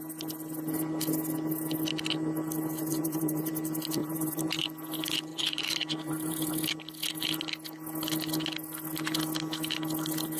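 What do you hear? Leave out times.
A power tool fitted with a wire brush runs at a steady pitch while a rusty metal part is pressed against it, the bristles scratching and clicking as they scrub off rust.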